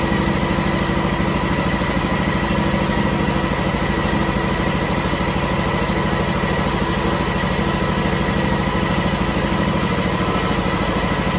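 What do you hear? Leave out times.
Briggs & Stratton 21 hp air-cooled V-twin engine, fitted to an outboard, running steadily on its newly replaced governor.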